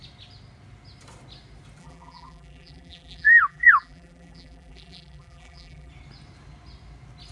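Common hill myna giving two loud, short whistles about half a second apart, each sliding up and then dropping sharply in pitch.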